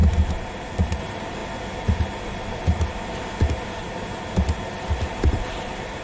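Keystrokes on a computer keyboard as a phone number is typed in: short, irregular taps about one to two a second, over a faint steady hum.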